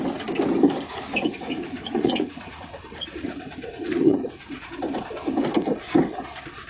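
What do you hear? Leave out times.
Mahindra Jeeto mini truck running along a rough dirt road, heard from inside the cab: engine rumble with a steady busy rattling.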